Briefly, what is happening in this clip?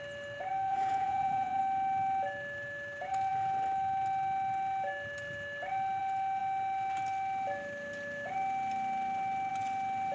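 Railway level-crossing warning alarm sounding a repeating two-tone signal.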